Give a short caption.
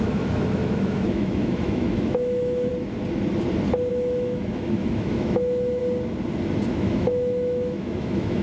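Steady cabin rumble of a Boeing 737-800 taxiing, its CFM56 engines at idle, heard from a window seat.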